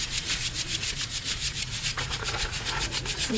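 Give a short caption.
Flour being sifted through a round hand sieve shaken over a plastic basin.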